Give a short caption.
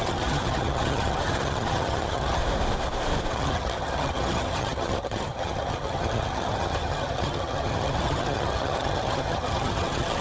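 Car being driven: steady road and wind noise with a low rumble, even throughout.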